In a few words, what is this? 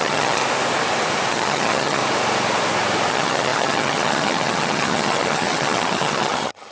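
dam spillway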